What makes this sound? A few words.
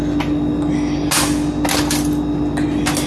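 kitchen utensils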